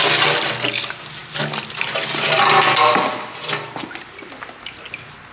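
Flushing gasoline full of rust sediment gurgling and splashing out of an old snowmobile's metal fuel tank into a drain pan, pouring in uneven surges that ease off near the end. The rusty sludge in the fuel is the sign of a badly corroded tank.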